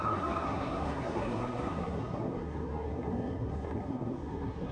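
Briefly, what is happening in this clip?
Big Thunder Mountain mine-train roller coaster running on its track: a steady rumble.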